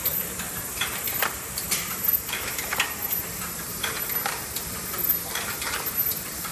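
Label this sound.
wrapping machine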